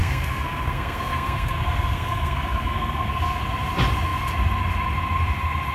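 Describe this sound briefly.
Osaka Monorail 3000-series train running with a low rumble under a steady electric drive whine.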